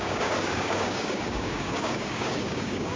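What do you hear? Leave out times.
Steady running noise of a passenger train heard from an open carriage window: wheels on the rails and rushing air over a low drone.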